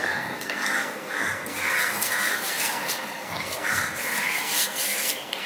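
Fingers squishing and mixing rice with curry on a steel plate, with short rubbing and crackling sounds. Behind them, a bird caws harshly over and over, roughly every half second.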